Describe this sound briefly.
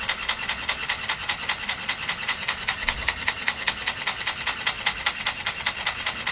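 Fujifilm GFX 100 medium-format mirrorless camera shooting continuously with a lens mounted.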